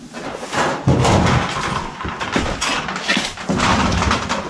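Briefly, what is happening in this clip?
Irregular knocks, clatter and scraping of galvanized sheet-metal duct panels and tools being handled and set down.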